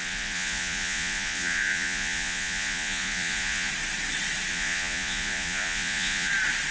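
Steady rush of falling water from a waterfall. A short animal call sounds twice over it, about one and a half seconds in and near the end.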